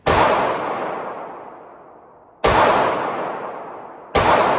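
Ruger MAX-9 9mm compact pistol fired three times at a slow, deliberate pace: roughly two and a half seconds, then under two seconds between shots. Each shot is followed by a long echo that fades out in an enclosed indoor range.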